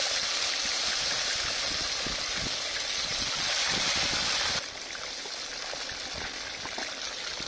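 Diced potatoes sizzling loudly in hot oil in a frying pan, with faint spatula scrapes, as the tadka for a vegetable pulao is fried. The sizzle swells again about three and a half seconds in, then drops to a softer frying hiss about a second later.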